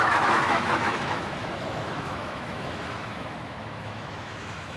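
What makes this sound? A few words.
traffic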